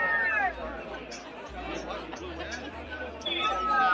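Chatter of several overlapping voices, louder about the first second, dropping to a quieter babble, then rising again near the end.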